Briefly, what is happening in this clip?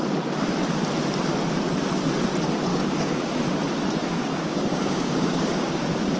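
Steady rush of water pouring out under an open dam spillway gate and running past in the river.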